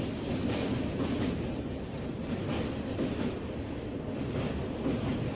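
An Indian Railways passenger train crossing a steel truss bridge, heard from inside the coach: a loud, steady rumble of the carriage with the wheels clacking over rail joints every few tenths of a second.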